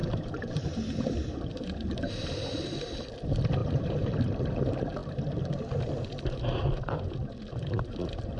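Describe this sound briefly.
Underwater camera audio: a constant low rumble of water moving around the camera housing.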